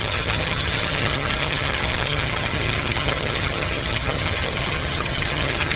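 Electric scooter's 8.5-inch tyres rolling over a gravel path: a steady gritty crackle with small rattles, plus faint short tones that come and go.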